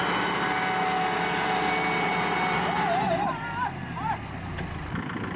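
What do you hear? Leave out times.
Kubota M6040SU tractor's four-cylinder diesel engine working hard under load, dragging a loaded trailer through deep mud.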